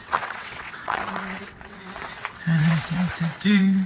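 Footsteps and small knocks over rock, then a man's voice making several short hums or grunts without words in the second half.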